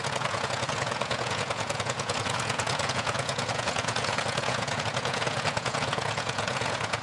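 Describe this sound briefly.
Several single-cylinder two-stroke hot-bulb tractor engines, Lanz Bulldog and similar, running together under load as they pull through mud. Their exhaust beats make a fast, steady popping chug.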